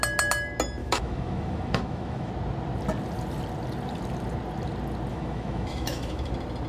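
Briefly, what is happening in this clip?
Dishes and utensils clinking in a restaurant kitchen. Scattered sharp clinks and knocks.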